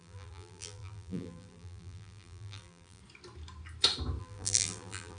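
Ripe soursop being eaten by hand: soft wet clicks, squishes and mouth smacks as the white pulp is pulled apart and eaten, scattered and loudest about four seconds in, over a low steady hum.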